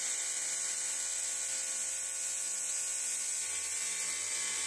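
Ryobi electric pressure washer running steadily: a motor and pump hum under the loud hiss of the high-pressure water jet spraying a seatbelt.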